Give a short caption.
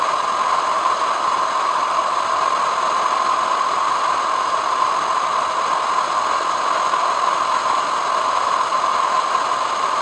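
A car driving at a steady speed on a paved road: an even, unchanging drone of road and engine noise.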